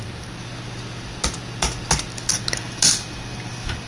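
Keys on a Lenovo S10-3t netbook's keyboard clicking as a password is typed in. About a dozen quick, irregular keystrokes start about one and a half seconds in, over a faint steady hum.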